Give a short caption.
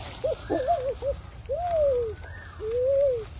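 A chicken caught in a trap calling over and over.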